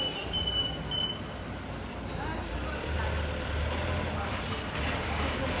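Truck reversing alarm beeping at a steady pace, about two high beeps a second, stopping about a second in. A low engine rumble runs on under the street noise.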